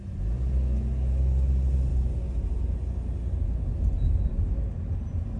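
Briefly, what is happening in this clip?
Low engine and road rumble of a car heard from inside the cabin.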